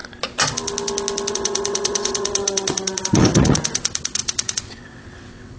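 Direct spark ignition of a gas furnace: the spark electrode snaps in a rapid, even train of clicks, several a second, and the burners' gas lights with a short low whoosh about three and a half seconds in. The sparking stops about a second later, once the flame rod proves the flame.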